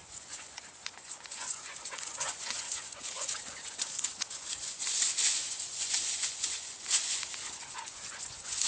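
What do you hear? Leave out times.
A beagle puppy and a larger dog playing on a lawn.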